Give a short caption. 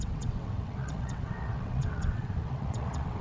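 Birds calling outdoors.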